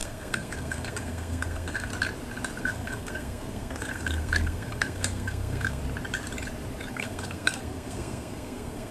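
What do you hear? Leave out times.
Small paintbrush stirring and tapping inside a small plastic cup as blue paint is mixed: a long run of faint, quick light clicks and scrapes.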